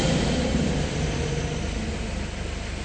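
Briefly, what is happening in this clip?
Car engine idling, a steady low rumble heard from inside the car's cabin.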